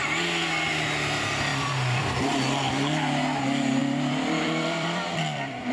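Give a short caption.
Rally cars driven hard through tarmac bends, engines revving up and down through gear changes.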